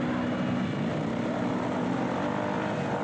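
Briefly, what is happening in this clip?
4x4 ATV engines revving hard as quads are driven through a mud bog pit, their pitch rising and falling with the throttle.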